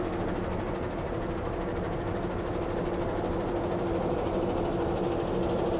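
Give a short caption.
A stationary diesel train idling: the steady hum of the diesel engines of the CC 206 locomotive and its generator car, with a few constant low tones.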